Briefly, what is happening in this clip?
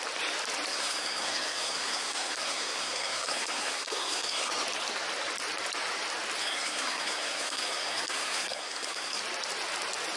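Steady hiss of wet snow and rain falling, with scattered sharp ticks of drops striking close by. It starts and stops abruptly.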